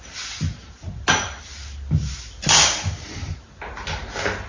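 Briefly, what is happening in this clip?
Hands working on copper pipes and a pipe clip: a few separate clicks and knocks of metal being handled.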